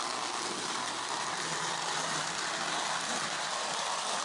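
Marx 333 toy steam locomotive running on model railroad track: a steady mechanical whir of its electric motor and wheels rolling on the rails.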